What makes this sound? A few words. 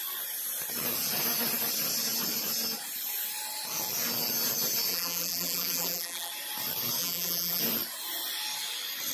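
angle grinder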